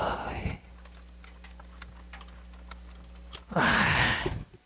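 A man sighs twice: a short breath at the start and a longer, louder exhale near the end, with a faint steady hum and scattered light clicks in between.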